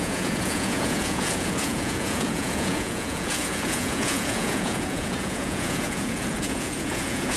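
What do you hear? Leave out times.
Class 50 diesel locomotive 50031 running with its train: steady engine and rail noise.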